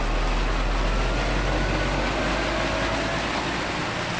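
Scania articulated lorry's diesel engine running with a low rumble as the lorry drives slowly past and away, fading slightly, with a faint whine that drifts in pitch.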